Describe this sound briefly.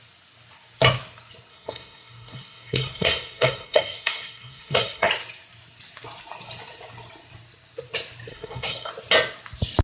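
Chopped red onion frying in oil in a pan, with sizzling and many irregular sharp clicks and taps as a wooden spoon stirs it against the pan.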